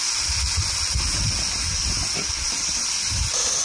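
Steady hissing sizzle from a grill with food cooking on it. It gets louder about three seconds in, with a few low, dull bumps along the way.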